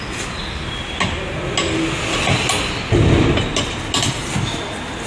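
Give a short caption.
Scattered sharp clicks and light knocks at irregular times.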